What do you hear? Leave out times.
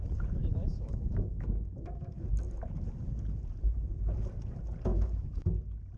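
Wind on the camera microphone as a steady low rumble, over choppy waves splashing against the hull of a small boat, with scattered knocks.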